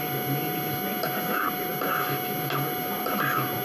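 Steady electrical hum with hiss. From about a second in, a handful of sharp clicks and short crunches from eating and handling food at the table.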